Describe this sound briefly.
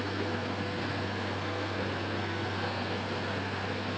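Water rushing steadily through a weir's sluice, a loud, even rush of white water.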